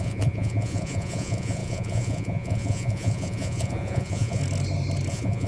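Fishing boat's engine running steadily with a loud low hum, and a thin high-pitched whine held throughout.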